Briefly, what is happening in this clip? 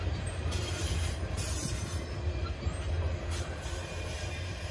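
Freight cars of a long manifest train rolling past, a steady rumble of steel wheels on rail.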